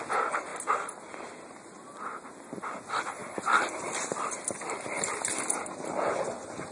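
A dog whining and panting in short, irregular bursts, with scattered crunches and rustles in the snow.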